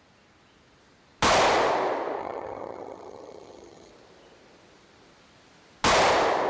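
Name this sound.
pistol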